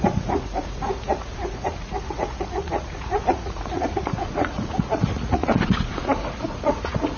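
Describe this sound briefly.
Litter of 26-day-old puppies nursing: steady wet suckling and smacking, mixed with short squeaks and grunts.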